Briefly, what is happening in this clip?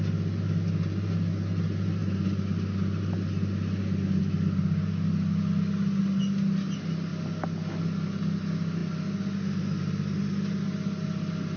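Tractor diesel engine running steadily under load while pulling a field cultivator through dry soil, heard from inside the cab.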